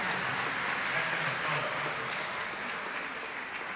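A crowd applauding, a dense steady clapping that gradually dies down over the last couple of seconds.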